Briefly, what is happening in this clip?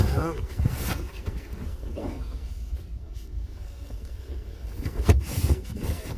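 Wind rumbling on the microphone, with snatches of voices nearby.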